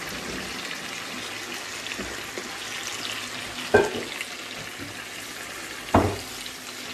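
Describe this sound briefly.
Raw chicken pieces sizzling in hot oil and spice masala in a frying pan, a steady hiss. A wooden spatula knocks and scrapes against the pan several times as the pieces are stirred.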